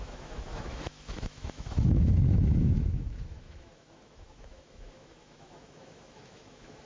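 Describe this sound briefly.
Low, muffled rumbling noise in two swells.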